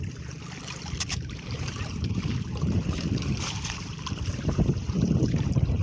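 Wind buffeting the microphone over water sloshing against a small outrigger boat's hull and bamboo floats, growing louder over the last second or so.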